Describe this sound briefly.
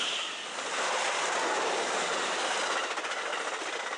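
Amtrak Pacific Surfliner train led by an EMD F59PHI diesel locomotive passing close by at speed: locomotive.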